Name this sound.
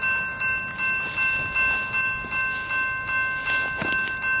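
crossing bell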